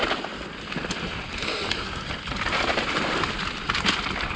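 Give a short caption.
Specialized Enduro mountain bike descending a loamy dirt trail: tyres rolling over the ground, with the frame, chain and parts rattling and knocking over bumps, and wind buffeting the microphone.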